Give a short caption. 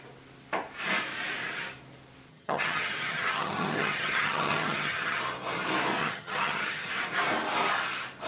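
Chalk scraping on a chalkboard in stroke after stroke as numerals are drawn and traced over.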